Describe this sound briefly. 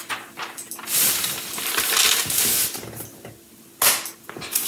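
Hands and sleeves rustling in irregular bursts, with a few sharp slaps or clicks, as a person signs in ASL close to the microphone.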